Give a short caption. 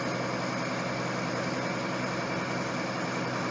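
Ingersoll-Rand LME500C drill rig running steadily at idle, its drifter not yet working: a constant engine drone with a high whine over it, unchanged in speed throughout.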